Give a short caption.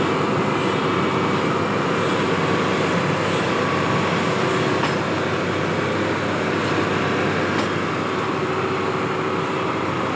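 Railway ballast tamping (packing) machine running, its diesel engine and machinery making a loud, steady mechanical din.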